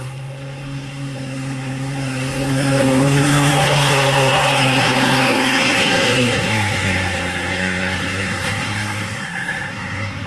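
Engine of a homemade buggy running as it drives past over snow. It grows louder to a peak about three and a half seconds in, then fades, with its pitch dropping as it goes by and dipping briefly again near the end.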